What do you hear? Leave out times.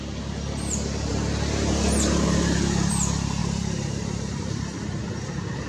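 Road traffic.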